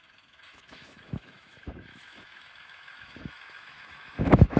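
The sound decoder of a Graham Farish N gauge Class 108 DMU model plays its diesel engine running sound through the model's small speaker as the train moves. The engine sound comes up about half a second in, with a few scattered thumps and a loud cluster of knocks near the end.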